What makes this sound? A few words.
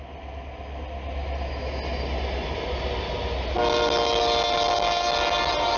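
train horn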